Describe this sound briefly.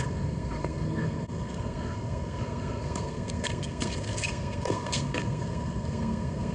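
Tennis ball struck by rackets during a rally.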